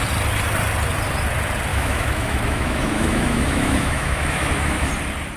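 Steady rumble of nearby road traffic, with outdoor noise over it, fading out just before the end.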